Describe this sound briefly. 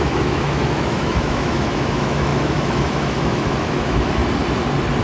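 2013 Bard 3.5-ton wall-hung heat pump running steadily in cooling mode: an even rush of fan air with a low steady hum.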